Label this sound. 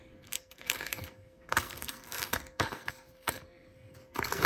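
plastic bag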